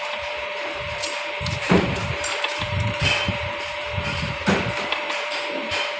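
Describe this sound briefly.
Radial six-plunger lubrication pump running under a pressure trial, with a steady high-pitched hum from its drive and irregular clicks and low knocks throughout.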